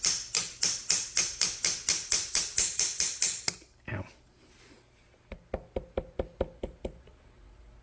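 Rotating shaper table being cranked for a fine setting: a steady run of sharp metallic clicks, about three a second for some four seconds. After a pause comes a second, fainter run of quicker clicks.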